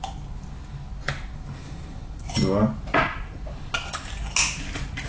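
Metallic clinks and light knocks of brass 16-gauge shotshell cases and small hand tools handled on a tabletop while priming the cases. Two sharp clicks, about two and a half and four seconds in, are the loudest.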